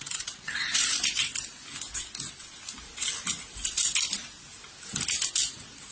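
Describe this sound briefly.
Small knife blade shaving and scraping the cut face of a halved avocado pit, a few faint scraping strokes: evening the face flat and stripping off its shiny skin layer.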